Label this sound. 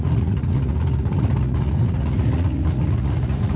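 buggy engine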